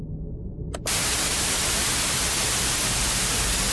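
Analogue television static: a low hum, a click about a second in, then steady white-noise hiss.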